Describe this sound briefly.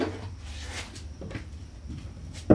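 Hammer driving nails into wooden wall planks.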